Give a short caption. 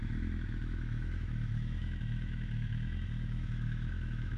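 2015 Suzuki GSX-R 1000's inline-four engine idling steadily through an Akrapovič exhaust.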